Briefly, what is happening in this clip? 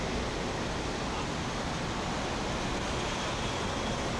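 Steady city traffic noise, a continuous wash of road vehicles.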